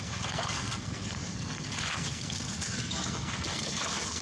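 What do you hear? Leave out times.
Short, noisy calls from macaque monkeys over steady outdoor background noise.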